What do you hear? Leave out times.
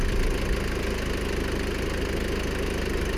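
The Mercedes-Benz 2.0-litre engine of a homemade tractor-mounted backhoe running steadily while the backhoe digs.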